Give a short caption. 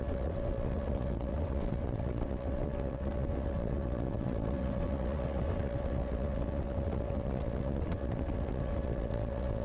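Freight train running steadily, heard from a camera mounted on the train: an even low rumble with a constant steady whine over it, and wind buffeting the microphone.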